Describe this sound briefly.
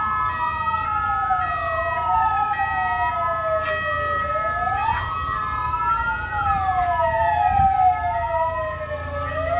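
Several ambulance sirens sounding at once: slow rising-and-falling wails overlapping out of step, over a steady held tone and a low rumble.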